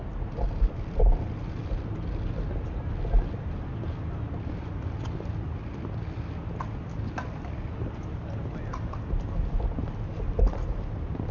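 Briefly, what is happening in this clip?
Footsteps of several people on a stone walkway: hard-soled shoes and high heels clicking irregularly, over a steady low outdoor hum.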